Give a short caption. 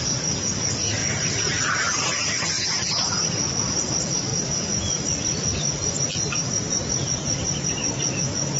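Insects chirping in a steady, high-pitched, finely pulsed drone.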